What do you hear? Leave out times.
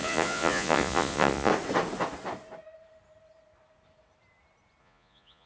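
GWR Large Prairie 2-6-2 tank engine working under steam, its chimney exhaust beating in a fast, even rhythm over a constant hiss.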